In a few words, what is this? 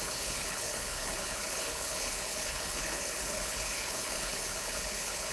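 steam locomotive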